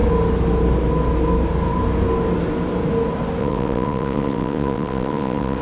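Steady drone of a ship's engine-room machinery heard inside the engine control room: a low rumble with a constant hum.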